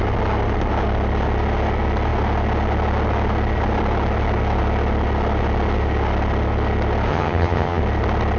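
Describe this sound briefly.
John Deere 318 garden tractor's air-cooled Onan two-cylinder engine running loud and steady as the tractor drives along, still warming after a cold start.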